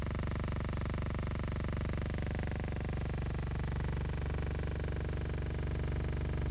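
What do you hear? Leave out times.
Engine and rotor of a WWII-era German piston-engined helicopter running on the ground.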